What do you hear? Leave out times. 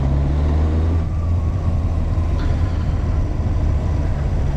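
Yamaha XJ600S motorcycle's air-cooled inline-four engine pulling away from a stop.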